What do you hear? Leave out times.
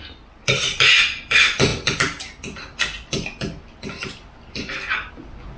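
Knife and fork clicking and scraping on a dinner plate while cutting food, mixed with close-up chewing and mouth sounds: a long run of short, irregular clicks and scrapes.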